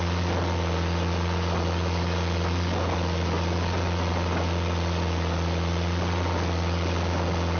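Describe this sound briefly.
Motorboat engine running steadily at speed, a constant low drone, over the rush of water spray and wind along the hull.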